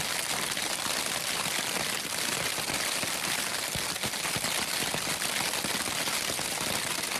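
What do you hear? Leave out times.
Steady rain pitter-patter on a Dyneema tarp pitched over a hammock, heard from underneath, with many single drops ticking sharply on the fabric over an even hiss.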